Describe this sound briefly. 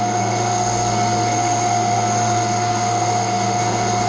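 Quadcopter drone's electric motors and propellers running with a steady whine, heard from the camera carried on the drone, the pitch wobbling slightly late on.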